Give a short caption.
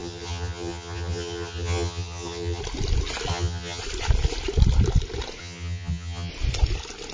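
A stream of water trickling and splashing from a pipe outlet into a fish pond.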